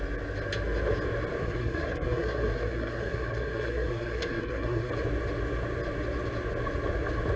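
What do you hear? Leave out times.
Deutz-Fahr 5100G tractor engine running steadily under way, heard from inside the cab.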